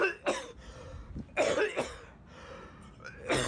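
A man coughing in fits: a quick cluster of coughs at the start, another about 1.4 s in, and a harder run near the end.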